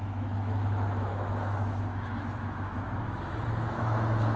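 Engine of a 1960s Chevrolet pickup truck idling steadily with an even, low hum.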